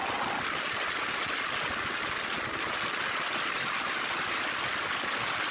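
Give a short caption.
Heavy wind noise rushing over the microphone of a motorcycle-mounted camera at high speed, a steady hiss that all but drowns out the engine.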